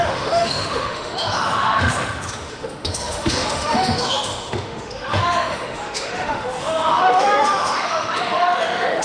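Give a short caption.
A basketball bouncing on a hardwood gym floor during play, under voices calling out almost continuously.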